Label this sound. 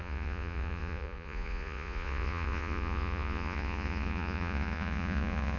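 tractor engine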